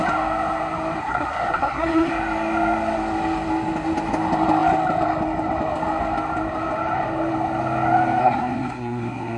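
A BMW E36 coupe doing burnout donuts. The engine is held at high, steady revs while the spinning rear tyres squeal against the tarmac, and the revs and squeal drop off about eight and a half seconds in.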